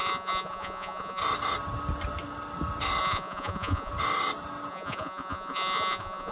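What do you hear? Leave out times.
Okamoto Accugar 124N hydraulic surface grinder running with a steady hum.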